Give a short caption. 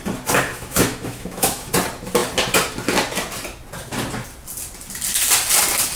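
Hockey card packs being handled and opened by hand: foil wrappers crinkle and rustle, and cardboard and cards give sharp clicks and taps.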